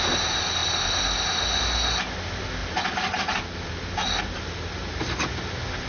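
A steady high-pitched whine that stops with a click about two seconds in, then a quick run of metallic clinks and rattles from the chain of a manual chain hoist being pulled, with two shorter rattles after it, over a low machine-shop rumble.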